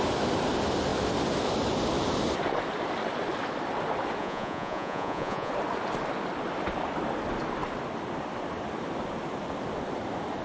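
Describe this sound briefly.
Mountain stream rushing steadily, an even wash of water noise.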